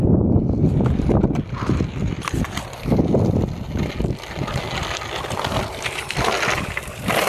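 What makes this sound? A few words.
wind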